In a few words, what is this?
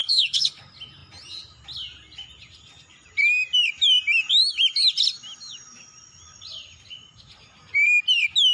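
magpie-robin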